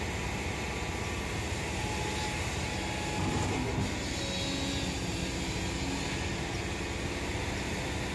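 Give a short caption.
Kobelco hydraulic excavator's diesel engine running steadily as the arm and bucket work in a trench.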